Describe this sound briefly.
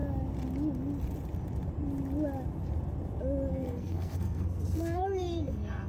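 Steady low rumble of a car driving, heard from inside the cabin.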